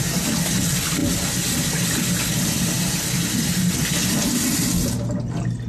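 Kitchen faucet running into a stainless steel sink while hands and arms are scrubbed under the stream. The water is shut off about five seconds in.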